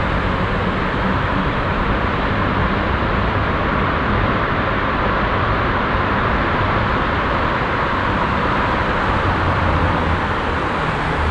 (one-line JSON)
{"title": "velbert, langenberg, dr.hans karl glinz str, autotunnel - velbert, langenberg, dr.hans karl glinz str, autotunnel 02", "description": "stereo okm aufnahme in autotunnel, morgens\nsoundmap nrw: social ambiences/ listen to the people - in & outdoor nearfield recordings", "latitude": "51.35", "longitude": "7.12", "altitude": "130", "timezone": "GMT+1"}